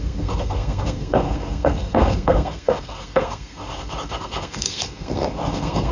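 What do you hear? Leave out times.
Pencil scratching softly on paper in short strokes as leaves are drawn onto a tree sketch. Late on a steady low hum comes in and stays.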